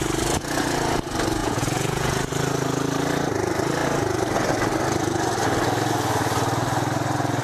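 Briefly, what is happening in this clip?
1985 Honda ATC250SX three-wheeler engine running under way on rough ground.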